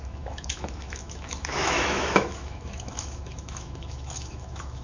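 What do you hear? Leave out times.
Jjajangmyeon (black-bean-sauce noodles) being slurped up in about seven short, loud slurps spread through the stretch, with quieter chewing and a few small clicks between them.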